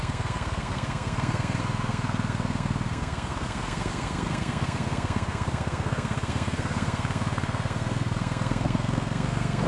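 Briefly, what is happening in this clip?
Motorcycle engine running close by, a steady rapid pulsing under a haze of wind and road noise, with the machines under way on a rough dirt road.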